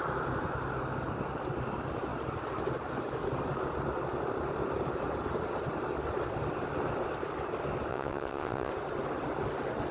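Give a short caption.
Steady wind rush on the microphone of a vehicle moving at road speed, mixed with its engine and tyre noise on the road.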